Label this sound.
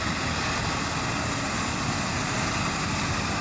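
road traffic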